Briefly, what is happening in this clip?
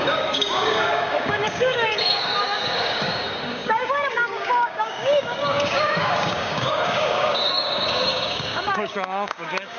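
Basketball dribbling and bouncing on a hardwood gym floor.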